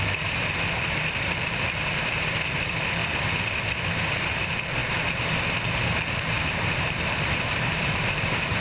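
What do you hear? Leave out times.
Car travelling at speed: steady rush of wind and road noise over a low engine drone.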